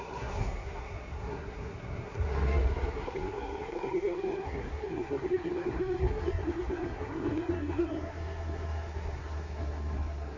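Seibu 2000 series electric train heard from inside the car, above the line breaker: the traction motor and gear whine falls steadily in pitch as the train slows, over a low running rumble. A sharp click comes about two seconds in.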